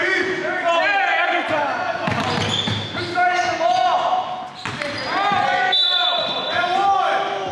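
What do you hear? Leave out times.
Live basketball game in a gym: the ball bouncing on the hardwood floor, sneakers squeaking and players' short, indistinct calls, echoing in the large hall.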